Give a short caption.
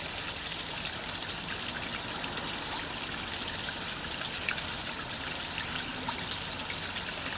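Water from a small garden pond waterfall pouring and trickling steadily into the pond.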